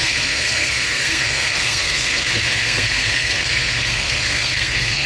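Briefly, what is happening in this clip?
Marinated chicken pieces sizzling steadily in hot oil and melted butter in a non-stick kadai over medium heat.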